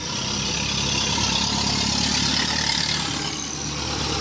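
A motor vehicle engine running steadily at idle, under a steady hiss of street noise.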